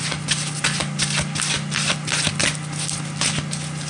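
A deck of oracle cards being shuffled by hand: quiet, quick rustles and flicks of card against card, several a second.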